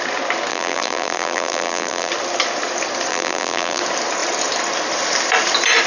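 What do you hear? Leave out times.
Chunks of pressed tofu sizzling in shallow hot oil in a non-stick pan, a steady hiss that slowly grows louder.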